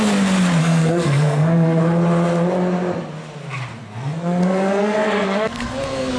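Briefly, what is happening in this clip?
Rally cars at full throttle on a special stage, engines revving up and dropping back over and over through gear changes. The sound comes in passes, one car after another.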